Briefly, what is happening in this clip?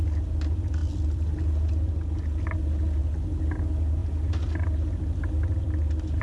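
Boat motor running steadily at trolling speed, a continuous low rumble with a steady hum over it, and a few faint knocks and clicks of gear on the boat.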